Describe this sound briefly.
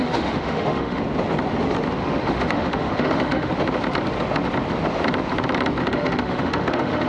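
Steady running noise inside a KiHa 31 diesel railcar under way: the diesel engine and the wheels on the rails make a constant loud rumble.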